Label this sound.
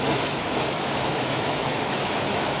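waterfall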